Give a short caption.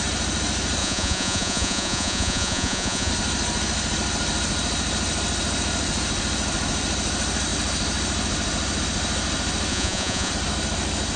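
Vertical band sawmill running with a steady mechanical drone while a waru log is fed through the blade.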